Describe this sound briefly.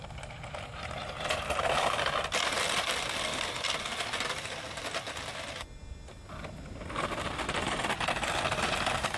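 A radio-controlled car's electric motor and gears whirring in several separate runs, getting louder and quieter as the car speeds up and slows down.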